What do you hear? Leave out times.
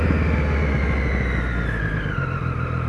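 Sport motorcycle engine running as the bike slows, its pitch falling steadily.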